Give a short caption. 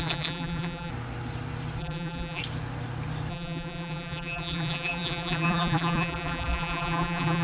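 Small clicks and crinkles from cat treat packaging being handled and torn open, in scattered clusters over a steady low hum.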